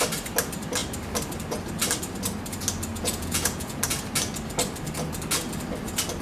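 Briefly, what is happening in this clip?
A bowstring serving jig being spun round and round the string as serving thread is wound on, its spool and frame clicking in a quick, irregular run of ticks.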